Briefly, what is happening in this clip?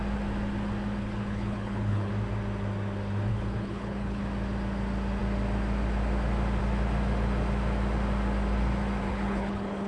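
BMW X5 M's twin-turbo V8 running steadily at low revs while the SUV is backed down off its ramps after an oil change, a constant low hum and rumble.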